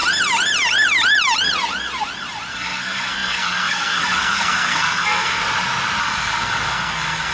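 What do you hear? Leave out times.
Emergency vehicle sirens on fast yelp.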